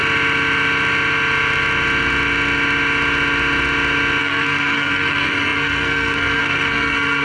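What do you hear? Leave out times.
Align T-Rex 600E electric RC helicopter in flight, heard from its own onboard camera: the motor, drive gears and rotor make a loud, steady whine of several pitches that holds level throughout.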